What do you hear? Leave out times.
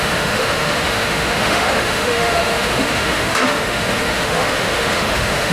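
Fire engine's diesel engine running steadily.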